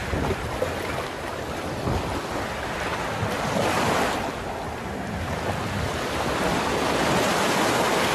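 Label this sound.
ocean waves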